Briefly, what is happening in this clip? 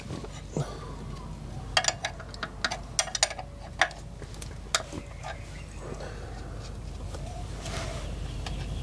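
A 17 mm spanner working the high-pressure fuel line nut on a diesel injector.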